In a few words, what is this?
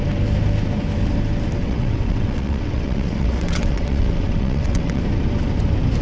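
street traffic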